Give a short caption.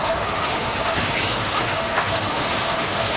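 Kitchen faucet running steadily into a stainless steel sink, with a few sharp clinks as the sink is scrubbed.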